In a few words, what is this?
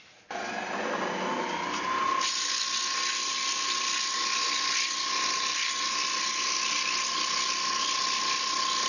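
wood lathe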